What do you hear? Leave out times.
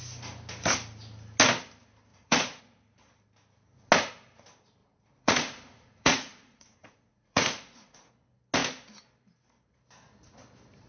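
A cleaver chopping raw duck into pieces on a round wooden chopping block.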